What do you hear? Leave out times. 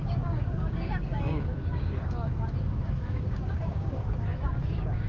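Street traffic, mostly motor scooters, running as a steady low rumble, with people talking nearby and a few short high tones.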